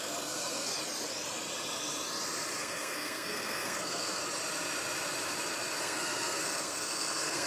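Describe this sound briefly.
Eurocopter EC135 helicopter running on the ground: a loud, steady turbine whine and rotor rush.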